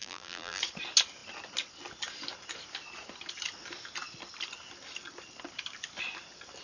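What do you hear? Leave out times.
People eating with their hands from banana leaves: chewing and mouth noises.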